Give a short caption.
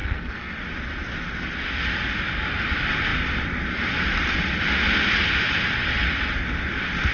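Edges hissing and scraping over packed, tracked snow on a fast downhill ski run.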